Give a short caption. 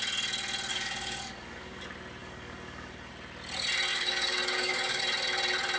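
Scroll saw running and cutting through hard maple, a steady buzzing drone.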